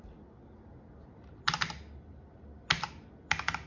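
Keys on a computer keyboard's numeric keypad being pressed, used as Windows Mouse Keys to move and click the cursor. There is a quick group of clicks just under two seconds in, a single click about three seconds in, and a few more just after.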